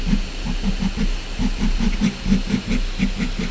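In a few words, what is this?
pen on paper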